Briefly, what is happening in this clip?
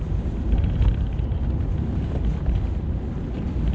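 Steady low road and engine rumble of a Mercedes-Benz car driving, heard from inside its cabin.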